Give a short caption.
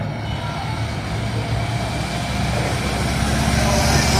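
Road traffic: motor vehicles passing one after another, engine and tyre noise swelling loud and fading several times, with voices mixed in.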